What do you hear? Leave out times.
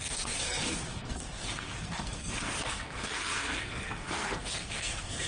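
Soft rustling and scraping of tent fabric and bedding as a person crawls into a small tent and moves about, with a few light clicks from gear being handled.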